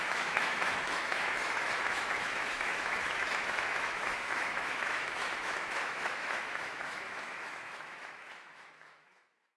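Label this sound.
applause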